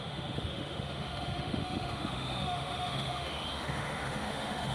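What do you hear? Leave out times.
Kubota tractor's diesel engine working steadily as it tills a flooded rice paddy.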